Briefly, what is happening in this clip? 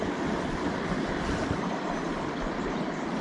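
Steady rushing of a small creek's flowing water.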